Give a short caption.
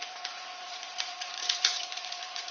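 Scattered light plastic clicks and rattles as gloved hands handle wiring and cable ties on the back of a plastic grille, over a steady two-tone hum.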